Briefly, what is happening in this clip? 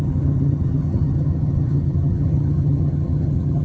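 Steady cabin roar of a Boeing 737-600 climbing, heard from a window seat beside its CFM56-7B turbofan, with a deep engine rumble under the rush of air.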